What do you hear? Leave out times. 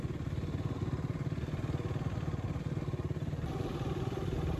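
Motor scooter running steadily on the road during a ride, a continuous low rumble.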